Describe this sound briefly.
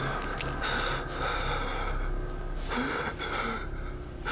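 A young man sobbing.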